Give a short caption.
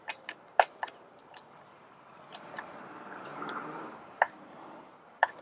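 Torx screwdriver driving a self-tapping screw into the plastic body of a Stihl MS 170 chainsaw to hold the chain tensioner.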